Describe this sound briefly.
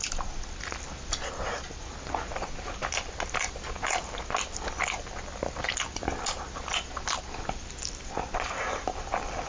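A person chewing mouthfuls of rice and curry eaten by hand, close to the microphone, with a dense, irregular run of sharp wet mouth clicks and smacks throughout.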